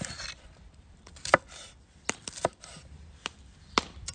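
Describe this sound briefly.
A large knife cutting bell peppers on a wooden cutting board: irregular sharp knocks of the blade striking the board, mixed with the crisp snaps of peppers being pulled apart by hand.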